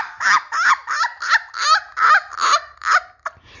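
A woman laughing hard in rapid bursts, about three or four a second, trailing off near the end.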